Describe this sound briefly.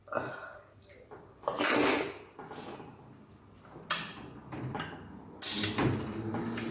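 Close-miked eating sounds: fingers squishing through slippery okra soup and Nigerian starch, with wet mouth noises. There are about five separate short sounds.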